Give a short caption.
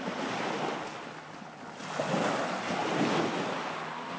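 Small waves breaking and washing up a pebble beach.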